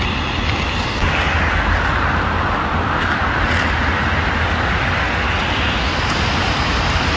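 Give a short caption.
Steady outdoor background noise.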